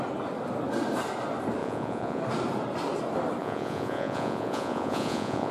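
Foosball play on a competition table: irregular sharp clacks of the ball and the plastic players striking, several in quick pairs, over the continuous babble and clatter of a busy playing hall.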